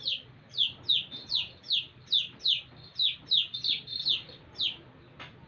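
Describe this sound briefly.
Baby chick peeping over and over.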